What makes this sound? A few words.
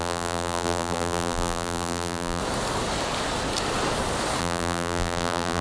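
ocean surf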